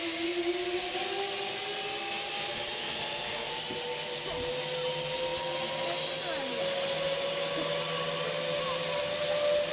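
Zipline trolley pulleys running along the steel cable, a whine that rises slowly and steadily in pitch as the riders pick up speed down the line.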